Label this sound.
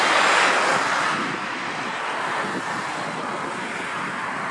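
light aircraft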